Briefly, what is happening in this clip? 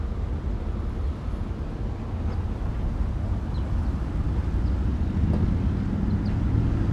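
Wind buffeting the microphone.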